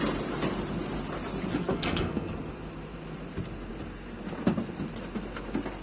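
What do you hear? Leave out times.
Wind buffeting the microphone in a rough, uneven rumble, with a few sharp knocks.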